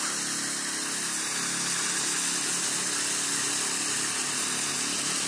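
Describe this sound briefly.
Walk-behind concrete power trowels, their small engines running steadily as the rotating blades float a freshly poured concrete slab.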